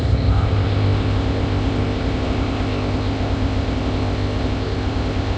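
Steady low hum and rumble inside a SEPTA Market-Frankford Line subway car, with a steady humming tone over it.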